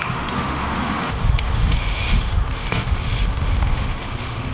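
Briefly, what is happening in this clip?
BMX bike tyres rolling and scraping on a concrete ledge.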